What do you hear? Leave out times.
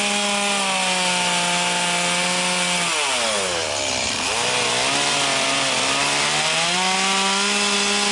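Stihl two-stroke chainsaw running at high revs as it carves into wood, its pitch wavering with the load.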